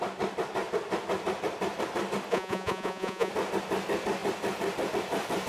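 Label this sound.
steam locomotive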